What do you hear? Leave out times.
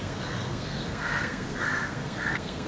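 Crows cawing.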